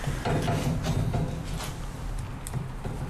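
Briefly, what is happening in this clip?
Light handling noise from fingers working a blue plastic hook-up plug and its grey cable as wire ends are fed into its push-fit terminals.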